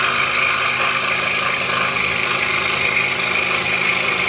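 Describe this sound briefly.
DeWalt scroll saw running steadily, its reciprocating blade cutting through a wooden puzzle blank.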